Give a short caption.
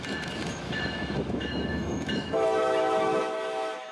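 Diesel locomotive's multi-chime air horn sounding long, long, short, long, the standard grade-crossing signal, over the rumble of the locomotive passing close by. After the last blast only the engine and wheel rumble remains.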